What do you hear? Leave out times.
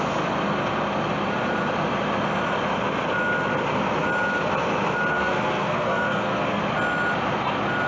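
School bus engine running as the bus pulls out past the camera.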